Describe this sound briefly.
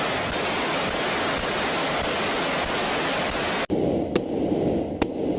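Rapid automatic rifle fire at close range in a large hall, the shots run together into one continuous crackling din.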